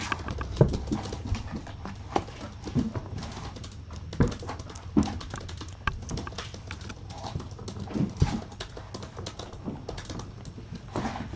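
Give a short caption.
Kittens playing, with an irregular run of knocks, thumps and scrabbling from their paws on the carpet and the cardboard scratcher.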